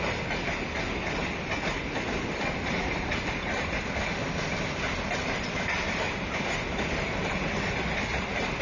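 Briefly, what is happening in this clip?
Passenger coaches rolling past, their wheels clicking over the rail joints, with a steady high squeal as the train slows to arrive.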